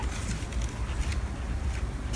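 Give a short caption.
Pattern paper and a muslin piece rustling as they are handled on a cutting table, in three short bursts.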